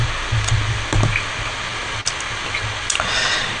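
A few scattered faint clicks of a computer mouse as web pages are selected, over a faint low hum.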